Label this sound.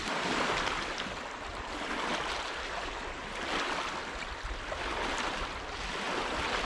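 waves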